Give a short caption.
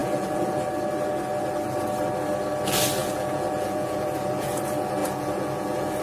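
Scheppach DP19 Vario bench drill press running steadily at a low speed of about 120 rpm, a constant motor whine with several steady tones.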